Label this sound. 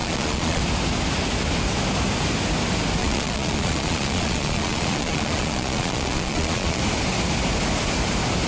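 waterfall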